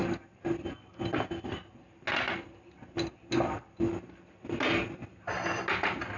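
Scattered clinks and knocks of a china plate against a stainless steel cooking pot as chicken bones are pushed off the plate into the soup water, about a dozen short strikes with the loudest about two and four and a half seconds in.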